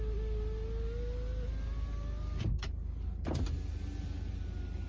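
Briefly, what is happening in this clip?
The 1.7-litre engine of a 2016 Kia Sportage idling steadily.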